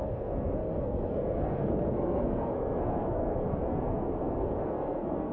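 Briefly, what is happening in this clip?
Whitewater rapids rushing and splashing around a kayak, a dense, steady roar of water.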